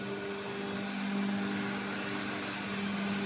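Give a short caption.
Steady hum of factory machinery: electric drive motors running.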